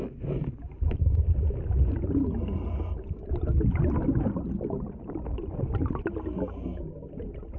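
Muffled underwater sound of a diver working on a boat hull: bubbling and gurgling with irregular scraping and small knocks from a wire brush scraper on the hull.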